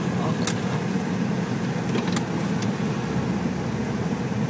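Car engine running at low speed, heard inside the cabin, as the vehicle crawls over a rough dirt forest track, with a couple of sharp knocks or rattles from the body.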